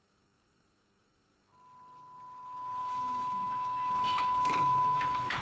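A steady single-pitched test tone of the kind recorded at the head of a videotape. It starts about two seconds in and cuts off near the end, over a swelling hiss with a few sharp clicks in its last second.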